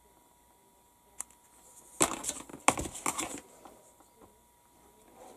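Decal paper being trimmed and handled, with sharp snips and clicks: one faint click about a second in, then a quick cluster of louder ones between one and a half and three and a half seconds in.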